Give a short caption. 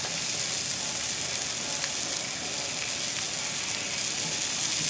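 Beef steak sizzling in a hot nonstick frying pan with garlic cloves, a steady high hiss.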